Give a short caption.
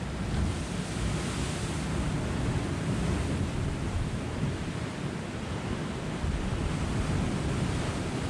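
Sea surf washing against a rocky shore in uneven swells, with wind rumbling on the microphone.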